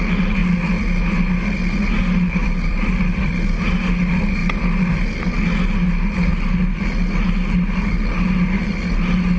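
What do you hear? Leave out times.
Steady hum and rumble of a recumbent trike rolling at a constant pace on a concrete trail, picked up through the frame by a camera mounted on the front boom.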